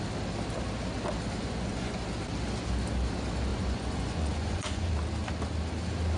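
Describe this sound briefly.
A few sharp clicks of a screwdriver working the plastic retaining clips on a car's intake trim piece, over a steady low rumble.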